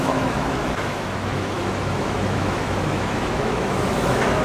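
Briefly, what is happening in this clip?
Steady rushing background noise with a low hum, even throughout.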